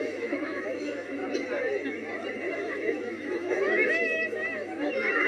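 Several voices talking over one another, with a few high-pitched voices rising and falling among them: chatter of people at an outdoor stage.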